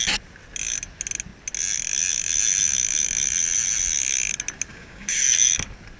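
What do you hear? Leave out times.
Multiplier boat-fishing reel being cranked in short spells against a heavy halibut.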